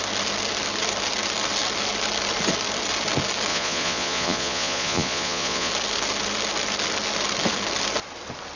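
Heavy rain falling on a car, heard from inside the cabin as a dense, even hiss with single heavy drops striking now and then. About seven and a half seconds in it cuts suddenly to a quieter, steadier rain hiss.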